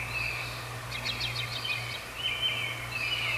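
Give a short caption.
Wild turkey gobbling several times, each a rattling call that falls in pitch, over a dawn chorus of songbirds chirping without pause. A steady low hum runs underneath.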